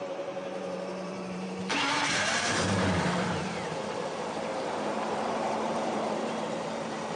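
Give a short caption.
A single sharp bang.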